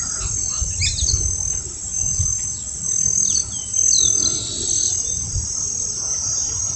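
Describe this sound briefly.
Insects trilling steadily at a high pitch, with a few short chirps here and there and a low rumble underneath.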